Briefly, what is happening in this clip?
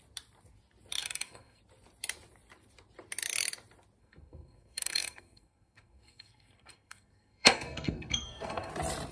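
Hand socket ratchet clicking in short bursts as it loosens the drain plug of a Harley-Davidson Fatboy's primary case.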